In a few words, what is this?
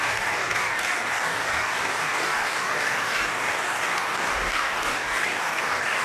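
applause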